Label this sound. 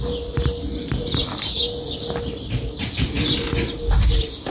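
bird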